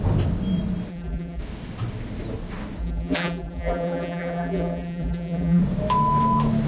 sound of a lift moving between floors
elevator, lift, move